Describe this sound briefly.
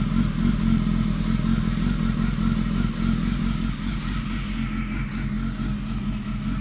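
Honda Hornet 250's inline-four engine idling steadily through an aftermarket Akrapovič-style replica slip-on muffler.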